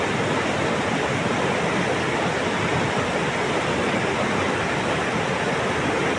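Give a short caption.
Steady rushing of a hill stream in spate, fast floodwater running without let-up.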